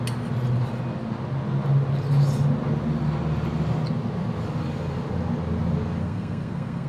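A man chewing a mouthful of food with his mouth closed, with a few faint clicks, over a steady low background hum.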